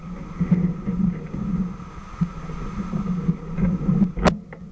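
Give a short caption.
Street traffic: cars driving past with a loud, uneven rumble, and a few sharp clicks.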